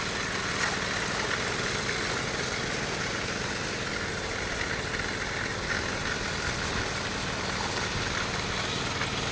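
Ride-on power trowel's engine running steadily as its twin rotors smooth a fresh concrete slab.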